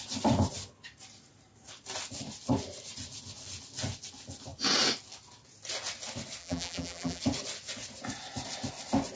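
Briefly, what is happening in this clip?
Paper interleaf sheet being rubbed over freshly laid gold leaf to burnish it down: faint, quick rubbing strokes.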